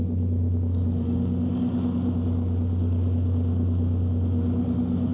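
A steady low hum made of several fixed tones, then near the end a sudden rush of noise as the LOSAT anti-tank missile's rocket motor fires on launch.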